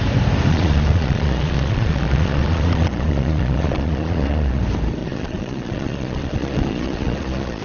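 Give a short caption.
Heavy rain on a wet street with road traffic: a steady low engine rumble under the hiss of rain and tyres on water.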